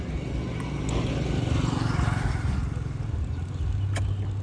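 Steady low rumble of wind and road noise while riding a bicycle, with a vehicle's hiss swelling and fading about two seconds in, and a single click near the end.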